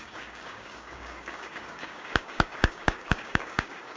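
Audience applauding. About halfway through, eight loud close hand claps from one person at the microphone stand out over it, roughly four a second.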